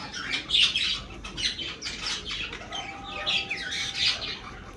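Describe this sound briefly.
Guinea pig chewing a fresh green bean.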